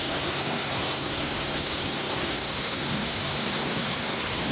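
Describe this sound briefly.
Air carbon arc gouging (carbon planing) on steel castings: a loud, continuous hiss of the arc and its compressed-air jet blasting molten metal away, with a steady low electrical hum underneath.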